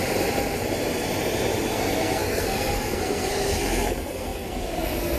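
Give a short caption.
Heavy diesel earthmoving machinery running steadily under load.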